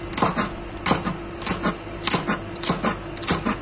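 Kitchen knife chopping green onions on a cutting board: a steady rhythm of knocks as the blade meets the board, about six strokes, a little over half a second apart.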